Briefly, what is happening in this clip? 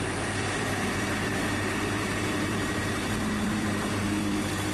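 Forage harvester and tractor engines running steadily at work while maize is chopped and blown into a trailer. The sound is a constant engine drone with a faint high whine over it.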